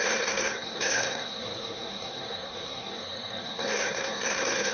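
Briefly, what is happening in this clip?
Smart and Brown 1024 lathe running slowly in gear with a steady hum.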